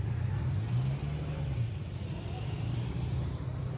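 A large engine running with a deep, steady rumble; its pitch rises and falls once about a second in.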